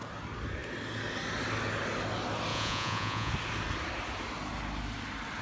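A passing vehicle: a rushing noise that swells about halfway through and fades, over a steady low rumble.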